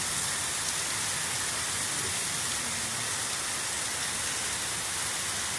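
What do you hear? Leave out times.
Heavy rain pouring down in a steady, even hiss onto a flooded street.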